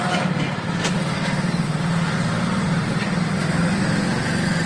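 A steady low drone of an idling engine.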